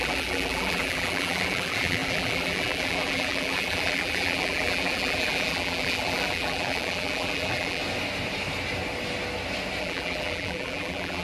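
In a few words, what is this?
helicopter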